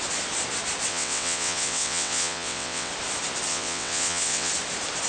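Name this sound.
cloth rubbing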